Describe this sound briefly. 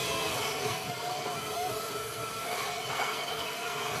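John Deere 6R 155 tractor heard from inside its cab while driving, engine running with a steady whine whose pitch shifts slightly up and down.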